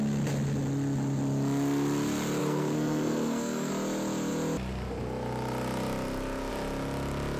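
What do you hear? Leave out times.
Ural Wolf motorcycle's modified air-cooled flat-twin engine revving hard under load on a chassis dynamometer, the rear wheel driving the roller, with the engine note rising and falling.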